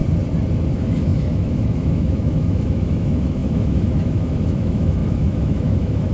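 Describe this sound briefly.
Steady low rumble of airflow and engine noise inside the cabin of an Airbus A380-861 on its descent.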